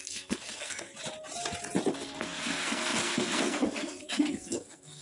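Cardboard carton being opened: scissors snipping through packing tape, with clicks and rustles of cardboard. About two seconds in comes a longer rustle as the foam-wrapped package slides out of the box.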